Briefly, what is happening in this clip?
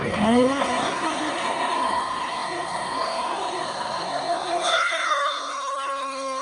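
Table-mounted router with a finger joint bit spinning up.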